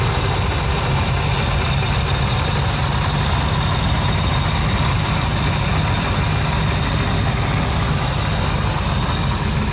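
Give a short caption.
2003 Ford Lightning's supercharged 5.4-litre V8 idling steadily, with a thin steady high whine above the low engine note.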